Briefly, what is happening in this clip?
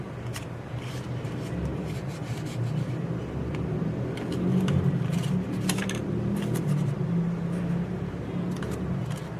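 Stiff folded paper being handled and pressed together by hand.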